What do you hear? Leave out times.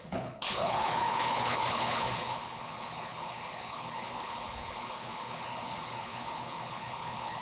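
A few clicks.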